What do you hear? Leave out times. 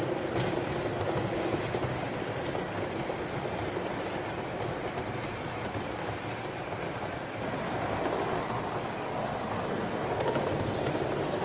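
A train running along the track, with steady rolling and wheel noise throughout.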